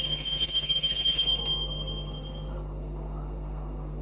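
Altar bells shaken at the elevation of the chalice, marking the consecration: a rapid jangling ring for about a second and a half, then a single high tone dying away.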